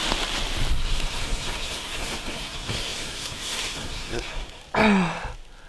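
Close rustling and scuffing of grass and clothing while a downed whitetail buck's head and antlers are handled and repositioned. A brief voice sound with a falling pitch comes about four and a half seconds in.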